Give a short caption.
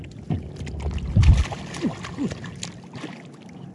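Hands splashing and churning in shallow muddy water while grabbing fish, in irregular sloshes and splashes.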